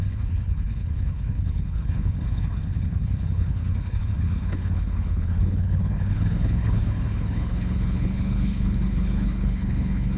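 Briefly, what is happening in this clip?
Quad bike (ATV) engine running while riding, with rushing noise on top.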